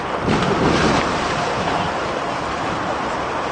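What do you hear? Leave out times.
Water splashing and churning around an inflatable water-walking ball as the person inside scrambles on it, over steady wind noise on the microphone.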